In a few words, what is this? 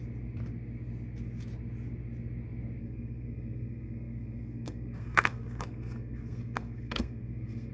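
card handling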